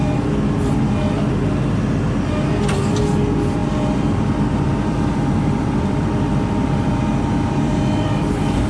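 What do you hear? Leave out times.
Compact track loader's diesel engine running steadily under work, heard from the operator's seat in the open cab, as the ASV RT-40 digs with its bucket.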